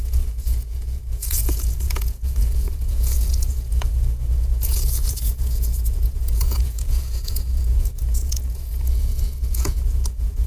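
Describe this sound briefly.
Handling noise from a thin metal pick working at the edge of a laptop screen, with scattered small clicks and scrapes, over a steady low rumble.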